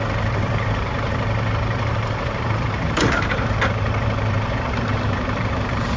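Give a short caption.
Heavy diesel engines of tow-truck wreckers running steadily.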